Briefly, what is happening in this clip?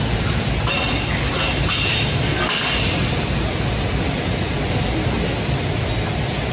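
Steady low rumble of gym background noise, with a handful of short knocks or clicks.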